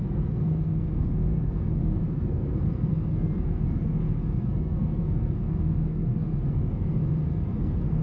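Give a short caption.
Steady low cabin drone inside an Airbus A320 standing on the ground, with a steady hum running through it.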